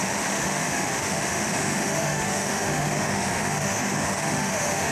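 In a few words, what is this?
helicopter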